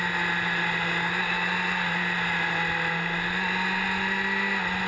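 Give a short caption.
Motorcycle engine under way, heard from the riding bike over a steady rush of wind.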